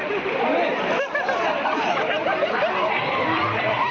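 Several people talking over one another: lively group chatter with no single clear voice.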